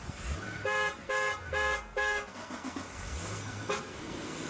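Vehicle horn honked four quick times in a row, each blast short and evenly spaced, then one brief tap about a second and a half later.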